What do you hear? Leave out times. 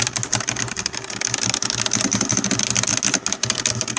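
Continuous fast typing on a Royal Kludge N80 low-profile mechanical keyboard.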